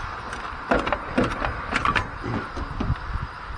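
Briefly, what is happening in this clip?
Sheet-metal clicks and clanks as the loosened cover panel is worked off the control box of an old rooftop RV air conditioner.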